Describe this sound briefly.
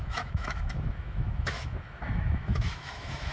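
Hand trowel scraping and tapping through cement mortar on stony ground, in short irregular strokes with sharp clicks.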